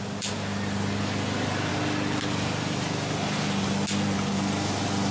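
Lawn mower engine running steadily, growing a little louder, with four sharp clicks from a lighter wand being triggered to light charcoal briquettes.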